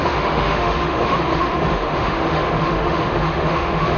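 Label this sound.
subway train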